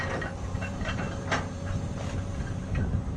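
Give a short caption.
Komatsu PC200 hydraulic excavator running steadily as it lowers its arm and bucket into a pit.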